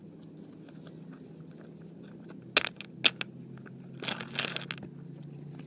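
Two sharp knocks about half a second apart, then a brief crunching scrape, over a low steady hum.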